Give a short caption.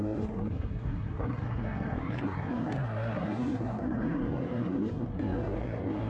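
2017 KTM 250 XC-W two-stroke enduro engine being ridden hard, revving up and falling back in pitch over and over.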